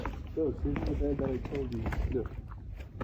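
Footsteps on concrete steps, a scattering of light scuffs and taps, under a faint voice talking briefly twice.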